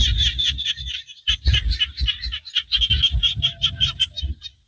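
Chorus of small frogs calling from a rice paddy: many rapid, high-pitched, clicking calls overlapping. The chorus breaks off briefly about one and a half seconds in and thins near the end, over an uneven low rumble.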